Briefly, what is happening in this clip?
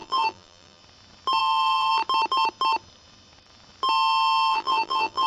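Computer BIOS speaker beeping during the power-on self-test, in a repeating pattern.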